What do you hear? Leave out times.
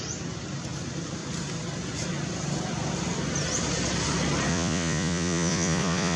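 Road traffic.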